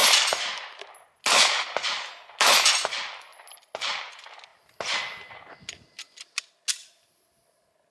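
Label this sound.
gunshot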